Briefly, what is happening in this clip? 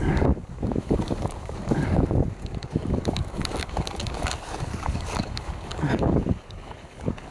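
Mountain bike rattling and clattering down a rough forest trail, with irregular sharp knocks as it runs over stones and roots, tyres on loose leaves and dirt, and wind buffeting the microphone.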